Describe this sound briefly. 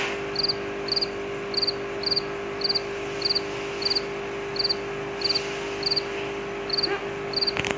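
A cricket chirping.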